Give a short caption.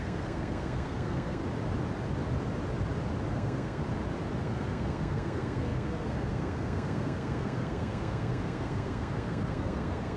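Steady rushing of a mountain stream pouring over rocks into a pool.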